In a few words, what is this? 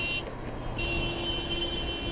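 vehicle horn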